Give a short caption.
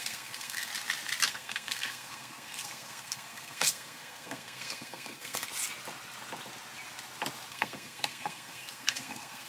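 A pot of fermented-rice broth cooking over a fire: a steady hiss with scattered sharp clicks and knocks.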